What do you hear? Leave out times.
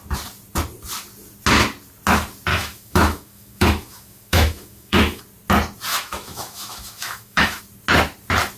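Fila sneakers stamping repeatedly on a tiled floor, crushing a bread roll into crumbs.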